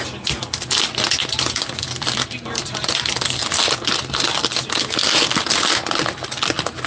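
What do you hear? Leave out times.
Clear plastic cello wrapper of a trading-card pack crinkling and tearing as it is ripped open by hand: a dense, irregular run of crackles and rips.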